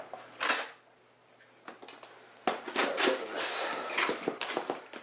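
Large cardboard box being handled and turned on a countertop: a sharp knock under half a second in, then a couple of seconds of scraping and rubbing of cardboard against the counter.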